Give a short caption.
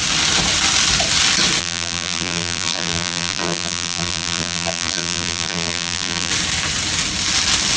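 Mojarra fish frying in hot oil in a pan.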